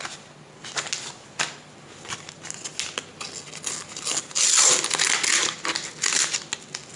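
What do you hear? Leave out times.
Handling and tearing open a Panini sticker packet: scattered crinkles and rustles of the wrapper.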